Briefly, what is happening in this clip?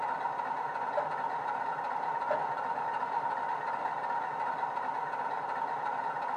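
Class 45 diesel engine idle from a Legomanbiffo sound file on a LokSound 5 DCC decoder, played through a small EM1 speaker in a Heljan OO gauge model locomotive: a steady idle.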